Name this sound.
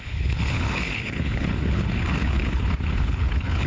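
wind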